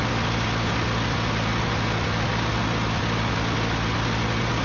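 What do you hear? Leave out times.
Ford 1710 tractor's three-cylinder diesel engine running steadily as it drives along mowing grass.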